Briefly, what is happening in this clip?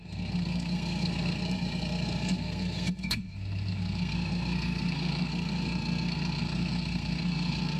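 John Deere tractor engine running steadily, heard from inside the cab.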